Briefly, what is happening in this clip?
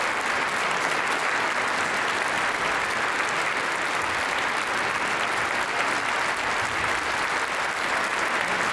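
Concert audience applauding steadily, a dense, even clapping that holds at the same level throughout.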